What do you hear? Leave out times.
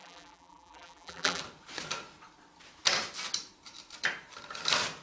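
Toilet paper rustling and crinkling in irregular bursts as a kitten pulls it off the roll and paws at the loose pile of paper.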